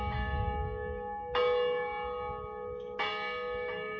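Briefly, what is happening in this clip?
A single church bell swung full circle in the Ambrosian system, ringing a distesa as the noon bell.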